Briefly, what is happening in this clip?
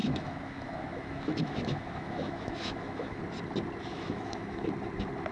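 Steady open-air background of wind and water around a small boat, with scattered faint clicks and knocks.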